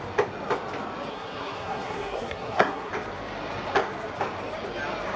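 Indistinct crowd chatter from shoppers in a busy market hall, with a few sharp clacks and knocks standing out: three close together near the start, then single ones about three and four seconds in.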